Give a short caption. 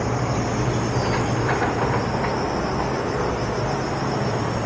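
Steady high-pitched chorus of cicadas buzzing without a break.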